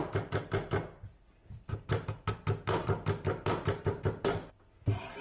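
Chef's knife chopping quickly on a cutting board, about six even strokes a second, in two runs with a short pause about a second in.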